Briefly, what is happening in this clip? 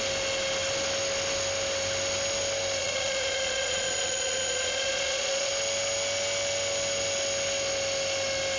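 A radio-controlled model plane's motor and propeller, heard very loud right beside them.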